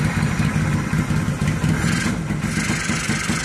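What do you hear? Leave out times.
Yamaha XS650 air-cooled parallel-twin engine running steadily, mostly at idle, on its aftermarket carburettors.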